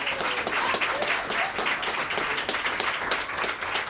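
Small audience applauding with steady clapping.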